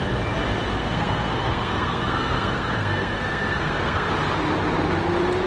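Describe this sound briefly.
An emergency-vehicle siren wails.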